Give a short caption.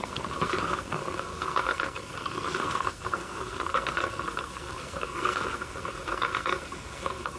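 SmartyKat Hot Pursuit cat toy running faintly. Its motor whirs in uneven spurts as it drives the wand around under the fabric cover, with light scraping and rustling of the fabric.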